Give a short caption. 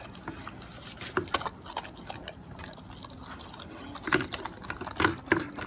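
Bernese Mountain Dog eating raw meat and vegetables from a stainless steel bowl: wet chewing and smacking.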